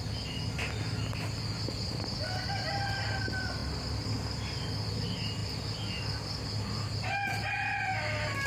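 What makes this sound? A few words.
rooster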